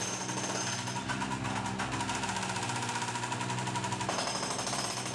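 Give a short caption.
Hydraulic breaker on a MultiOne 5.3 mini loader hammering rapidly into a tiled floor.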